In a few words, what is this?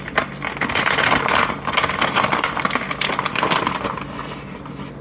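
plastic bag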